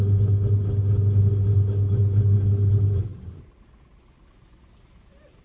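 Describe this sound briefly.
Washing machine wash motor humming as it drives the refitted pulley and belt that turn the pulsator.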